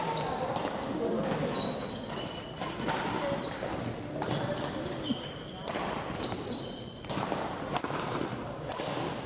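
Badminton singles rally on a sports-hall floor: court shoes squeaking in short high chirps as the players lunge and turn, footfalls thudding, and sharp racquet strikes on the shuttlecock, over a hall full of voices.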